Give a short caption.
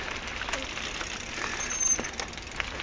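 Two mountain bikes rolling along a lane: tyre noise on the surface with scattered clicks and rattles from the bikes, and wind buffeting the microphone.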